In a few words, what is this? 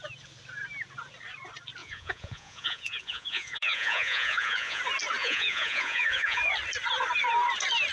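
chicken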